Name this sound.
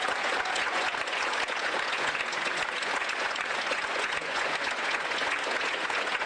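audience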